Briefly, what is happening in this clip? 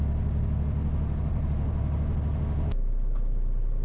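Heavy diesel dump truck engine under way, its revs climbing and dropping again and again as it shifts up through the gears, with a thin high whistle rising and falling along with the revs.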